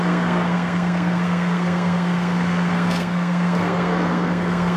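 Steady mechanical drone with a constant low hum, and a short click about two and a half seconds in.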